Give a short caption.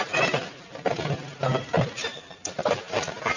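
Close-up eating sounds of a child chewing spicy octopus and fresh greens: wet chewing and lip-smacking with crisp leaf crunches and light clicks of chopsticks, in irregular bursts.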